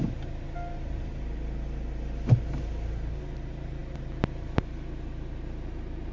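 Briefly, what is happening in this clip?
2017 Kia Sportage engine idling, a steady low hum heard inside the cabin. A few sharp clicks are heard.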